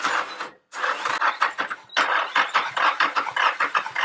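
Nissan SR20DE four-cylinder engine cranking on its starter without catching, during a spark check with one plug out. A short burst of cranking is followed by a brief pause, then steady, rapid cranking from about a second in.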